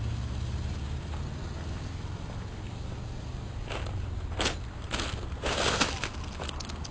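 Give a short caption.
Low steady rumble of wind on the microphone.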